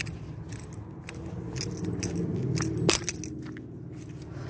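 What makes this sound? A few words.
footsteps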